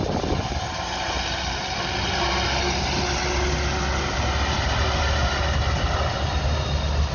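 A running vehicle's low, steady rumble that grows stronger over the last few seconds and cuts off abruptly, with faint steady tones above it.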